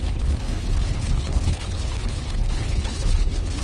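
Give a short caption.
Car driving on a wet road in rain, heard inside the cabin: a steady low rumble of road and engine with rain hissing on the body and windscreen.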